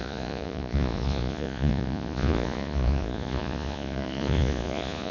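Electric radio-controlled Traxxas Slash short-course trucks racing on a carpet track: motor whines that rise and fall with the throttle over a steady bed of noise, with a few dull thumps.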